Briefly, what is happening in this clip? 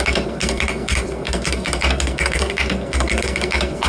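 Fast touch-typing on a DrunkDeer A75 keyboard with magnetic switches: a rapid, irregular stream of key clacks with a few brief pauses.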